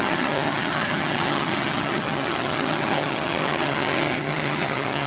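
Steady street traffic noise: a continuous wash of passing vehicles.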